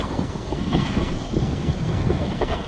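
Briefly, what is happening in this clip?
Wind buffeting the microphone of an action camera on a moving bicycle, a heavy low rumble, with tyre noise on the gravel trail and a few short knocks from bumps.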